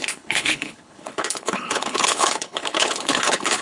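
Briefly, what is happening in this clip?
Plastic packaging crinkling and rustling as hands handle an antistatic component bag: a dense run of irregular crackles and clicks, with brief lulls.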